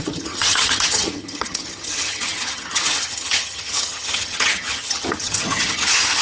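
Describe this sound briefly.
Clear plastic packing wrap crinkling and crackling irregularly as it is pulled and peeled off a small cardboard box by hand.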